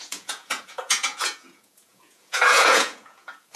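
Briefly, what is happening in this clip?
Iron hearth tools scraping and clanking against the coals and hearth in irregular bursts.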